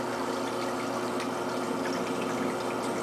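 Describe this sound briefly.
Potter's wheel spinning steadily under a large earthenware pot being thrown, a constant whir with a hum of several fixed tones.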